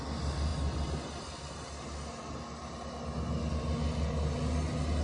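Heavy diesel earthmoving machinery engine running with a low rumble, growing louder with a steady engine note about three and a half seconds in.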